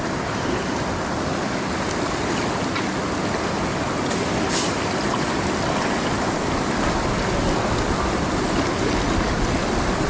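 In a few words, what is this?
river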